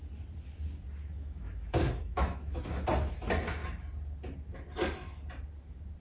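Electric rice cooker being loaded and closed: the inner pot knocks into place and the lid and controls give a series of sharp clicks and knocks, the loudest about two seconds in.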